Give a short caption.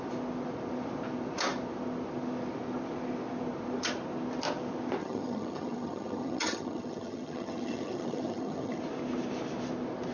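Sharp clicks of load switches being flipped, four loud ones and a couple of fainter ones, as loads are switched onto the phases of a three-phase test circuit. A steady low electrical hum runs underneath.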